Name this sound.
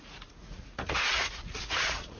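snow shovel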